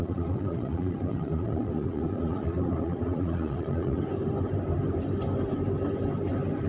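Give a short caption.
Car engine and tyre noise heard from inside a car driving up a winding mountain road: a steady low drone with a faint constant hum.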